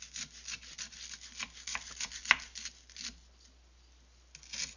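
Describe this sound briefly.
A santoku knife cutting through Rice Krispies treats in a cast-iron skillet.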